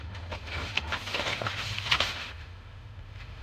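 Rustling, clicks and light knocks of someone moving about inside a van cab and handling the phone, over a steady low rumble; the sharpest knock comes a little past halfway.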